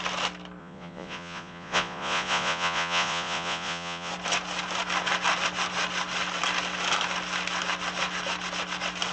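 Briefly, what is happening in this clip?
A clothes iron sliding back and forth over baking parchment paper laid on vellum: a continuous rustling, scraping paper sound full of small crackles, with brief lulls. A steady low hum runs underneath.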